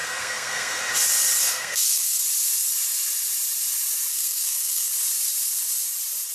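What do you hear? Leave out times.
Thermal Dynamics Cutmaster 60i X plasma cutter cutting through 1-inch steel plate.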